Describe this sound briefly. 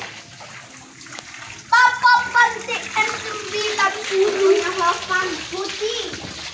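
Water pouring from a pipe into a children's paddling pool, with light splashing.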